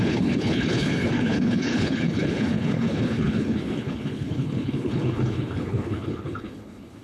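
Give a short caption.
Vintage Wagons-Lits carriages of the Venice Simplon-Orient-Express rolling past at speed.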